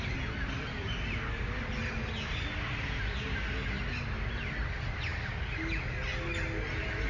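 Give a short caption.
A dense chorus of many birds chirping and calling at once in park trees, with lots of short overlapping calls and some lower, harsher calls among them, over a steady low rumble.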